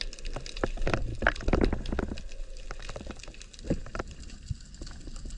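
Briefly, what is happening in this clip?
Underwater water noise picked up by a camera housing.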